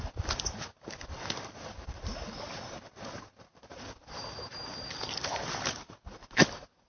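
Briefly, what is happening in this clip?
Footsteps crunching on dry leaf litter and vegetation brushing against the walker on a bamboo-grove path, an uneven crackling rustle with many small snaps.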